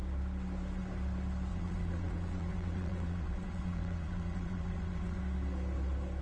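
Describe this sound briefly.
Bobcat S185 skid-steer loader's Kubota four-cylinder diesel engine running at a steady speed, heard from inside the cab.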